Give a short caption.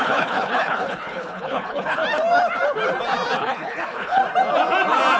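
Many people laughing and chuckling together, the voices overlapping: a laugh track following the punchline of a joke.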